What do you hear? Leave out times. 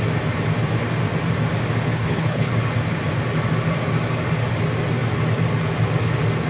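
A steady low drone with a few light clinks.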